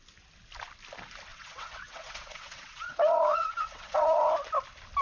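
Hunting beagles baying, the drawn-out cry hounds give while running a rabbit. Three long bays come from about three seconds in, over a faint rustling.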